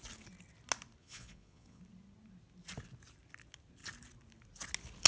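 Thick grey slime being squished and stretched between the fingers, giving scattered short pops and clicks with quiet stretches between.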